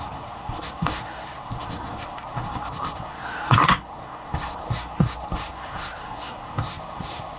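Light scratching, rubbing and small taps as black paint is worked by hand into a small wooden miniature tabletop, over a faint steady hum. A brief, louder rasp comes just before four seconds in.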